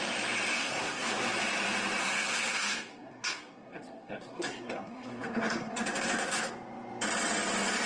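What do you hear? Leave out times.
Wood lathe spinning a bowl blank while a gouge cuts into it.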